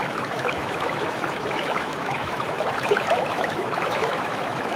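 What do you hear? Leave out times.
Steady water sound: a continuous wash with many small drips and splashes through it.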